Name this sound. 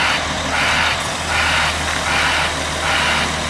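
motor grader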